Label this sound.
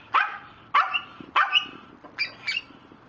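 dog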